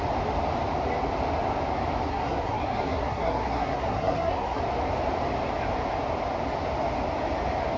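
Steady rolling rumble inside a CT251 metro train running through a tunnel, with a constant hum over the low rail and wheel noise.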